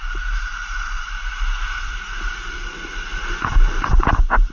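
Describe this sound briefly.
Skis moving over snow, with a steady scraping hiss and low wind rumble on the microphone, broken by scattered clicks and knocks of ski gear.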